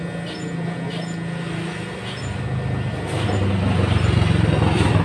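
An engine running steadily, a low hum that grows louder about two and a half seconds in.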